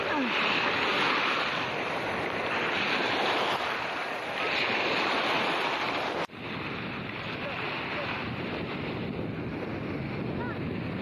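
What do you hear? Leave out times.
Small waves washing and breaking onto a beach shoreline, with wind buffeting the microphone.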